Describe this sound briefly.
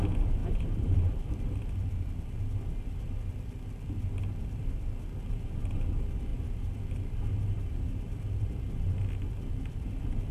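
Steady low rumble of a moving passenger train heard from inside the carriage, the running noise of wheels on rails.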